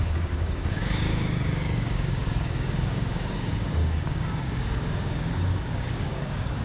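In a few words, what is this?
motorcycle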